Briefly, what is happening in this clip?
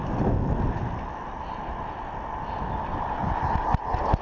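Wind rumbling on a bicycle-mounted GoPro's microphone while riding along a road.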